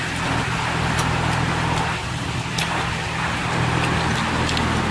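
A steady low motor hum, like an engine running, under a faint hiss, with a few light sharp clicks about a second in, around two and a half seconds in and near the end.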